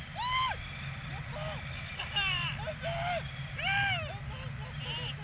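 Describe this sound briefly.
Wind buffeting the camera microphone in flight under a tandem paraglider: a steady low rumble with scattered knocks.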